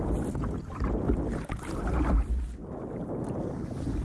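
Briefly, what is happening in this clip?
Surf water splashing and sloshing against the hull of a sit-on-top kayak as it pitches over waves, with heavy wind rumble on the microphone.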